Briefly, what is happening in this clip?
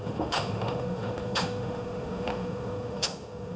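Metal spoon clicking against a glass plate while pomegranate seeds are scooped and eaten, with soft chewing between the clicks.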